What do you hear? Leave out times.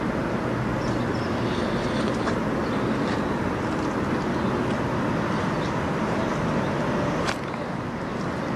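Freightliner Classic XL semi tractor's diesel engine idling steadily at close range.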